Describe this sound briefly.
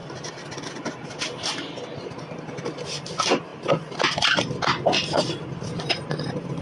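Backsaw sawing into a hardwood plane body with steady back-and-forth strokes and a few short pauses.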